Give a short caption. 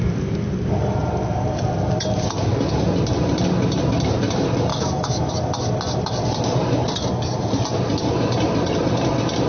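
Metal ladle scraping and clanking against a wok as fried rice and egg are stirred and tossed, the rice sizzling, over the steady rush of a high-flame gas wok burner.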